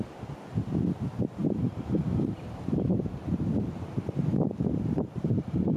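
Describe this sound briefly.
Wind buffeting the camera's microphone in irregular low gusts that start abruptly and come and go.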